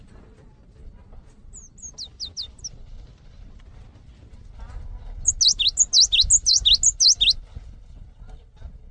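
Cinereous tit (gelatik batu) calling: a short group of about four high, quickly falling notes about one and a half seconds in, then a louder, rapid run of about nine falling notes a few seconds later.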